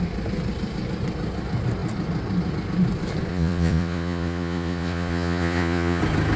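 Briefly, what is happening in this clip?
Kia Bongo III truck engine idling steadily.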